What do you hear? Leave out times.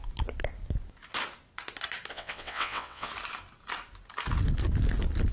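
Close-miked eating: wet chewing and biting, with several loud sharp crunches as a person bites into food.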